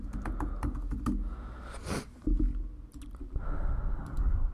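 Typing on a laptop keyboard: a quick run of key clicks in the first second or so, then a soft thump and a few scattered clicks.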